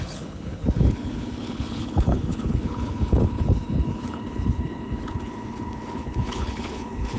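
Small electric motor and gearbox of an RC rock crawler whining steadily as it crawls over rocks, the whine setting in about two and a half seconds in, over low rumbling and irregular bumps.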